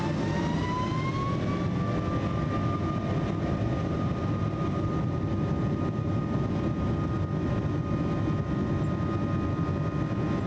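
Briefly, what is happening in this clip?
Boeing 777 jet engines heard from inside the cabin spooling up to takeoff thrust as the aircraft rolls down the runway.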